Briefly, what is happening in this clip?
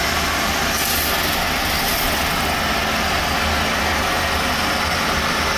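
Roomba robot vacuum running, a steady whir of its vacuum motor and brushes.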